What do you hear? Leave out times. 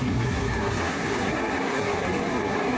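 Red Camaro drag car's engine revving.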